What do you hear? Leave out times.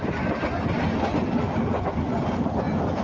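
Passenger train running at speed, heard from a carriage window: a steady rumble of wheels on the track.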